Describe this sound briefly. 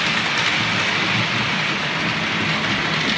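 OO gauge model trains running on the layout.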